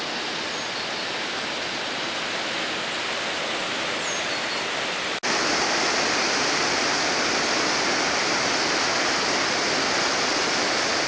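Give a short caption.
A river's water rushing over rocks, a steady, even rush.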